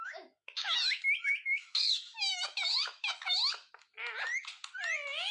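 Indian ringneck parakeets chattering: a quick run of squeaky calls that slide up and down in pitch, with a short break about half a second in.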